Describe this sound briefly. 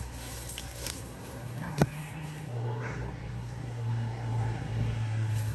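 Domestic cat purring steadily.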